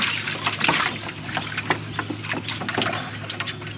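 Water splashing and pouring from an emptied fish trap into the bottom of a boat, loudest in the first second, followed by irregular slaps and knocks as caught walking catfish flop against the hull.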